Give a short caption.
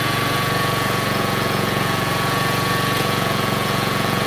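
Honda lawn mower's single-cylinder engine starting and running steadily, with a thin steady whine over it, on its first run after a transmission seal repair.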